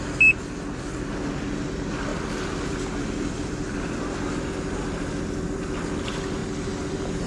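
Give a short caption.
Sea-Doo personal watercraft engine idling steadily as the ski moves at slow, no-wake speed.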